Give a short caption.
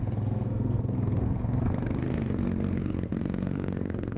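Tillotson 212cc single-cylinder four-stroke go-kart engine running through a 3-foot straight-pipe header with no muffler as the kart is driven around.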